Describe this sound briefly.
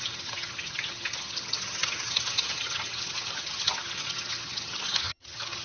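Shiitake mushrooms, garlic and dried shrimp sizzling in hot oil in a steel wok, a steady sizzle with scattered small pops.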